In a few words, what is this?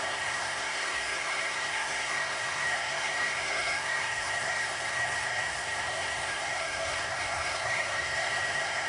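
heat gun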